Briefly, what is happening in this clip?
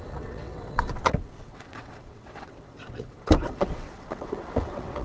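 A few sharp clicks and knocks inside a stationary car.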